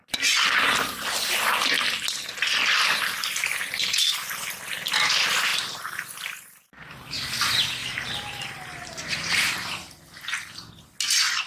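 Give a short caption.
Thick turkey curry frying in an iron kadai and being stirred with a metal spatula: scraping and sizzling in several stretches broken by short gaps.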